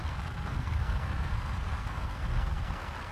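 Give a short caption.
Heavy rain falling steadily in a thunderstorm.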